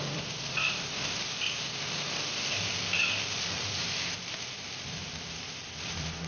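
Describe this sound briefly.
Cured pork and houttuynia root sizzling in a hot wok as a metal ladle stirs and turns them, a steady hiss.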